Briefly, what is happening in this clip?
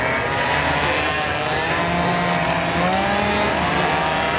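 Scooter engine running at high revs. Its pitch climbs slowly.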